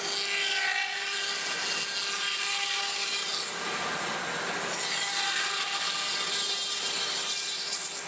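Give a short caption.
HSD 9 kW spindle of a CNC router running at high speed with the cutter machining wood.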